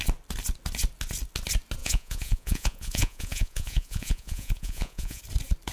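A deck of tarot cards being shuffled by hand: an irregular run of quick card slaps and flutters, about four a second.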